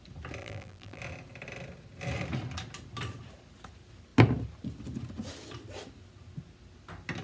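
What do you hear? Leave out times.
A cobbler's hand-lever 5-in-1 machine pre-cutting a rubber heel cap: two stretches of scraping and rustling as the rubber is worked and trimmed, scattered light clicks, and two sharp clacks of the machine.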